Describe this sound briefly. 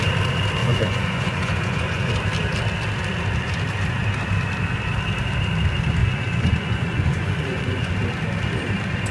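An HO scale model freight train rolling past on the layout's track: a steady low rumble from the cars' wheels, with a few small ticks and a faint high whine that wavers slightly in pitch.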